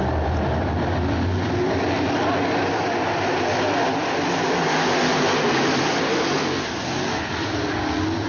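Pack of crate late model dirt race cars' V8 engines running loud as they race by, the sound swelling to its loudest about four and a half to five and a half seconds in and dipping briefly a second later.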